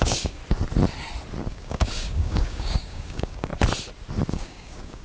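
A person doing a kundalini breathing exercise: sharp breaths in and out with dull thumps of fists pounding the chest, repeated roughly every second, along with rustling of clothing.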